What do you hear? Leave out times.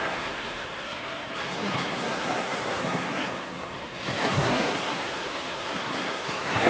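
Ocean surf.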